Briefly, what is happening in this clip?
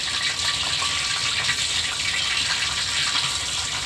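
Frying sizzle in a wok over a wood fire.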